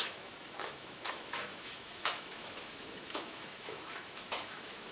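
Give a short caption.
Close-miked eating sounds.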